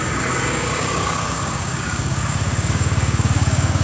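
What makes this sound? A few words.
engine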